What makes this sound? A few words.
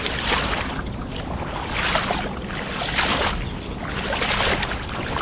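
water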